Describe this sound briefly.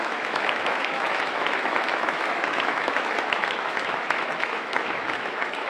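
An audience applauding.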